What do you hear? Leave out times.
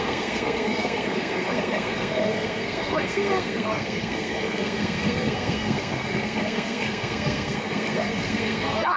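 Drax biomass hopper wagons rolling past in a long freight train, their wheels running on the rails in a steady, unbroken rumble with a thin steady high ring over it.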